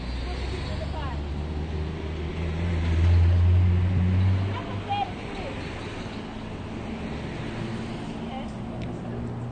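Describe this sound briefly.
Car engine running at idle close by, with road traffic.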